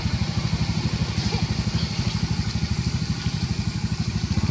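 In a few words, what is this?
engine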